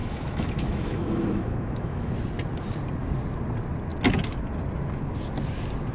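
Steady low rumble of wind and choppy water around a kayak, with a single sharp knock about four seconds in.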